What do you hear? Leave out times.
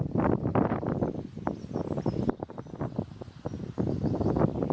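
Wind gusting across the camera's microphone.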